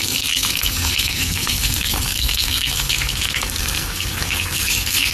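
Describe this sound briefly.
A stream of water splashing and pattering onto a German Shepherd's wet coat and the brick paving beneath it, continuous and uneven.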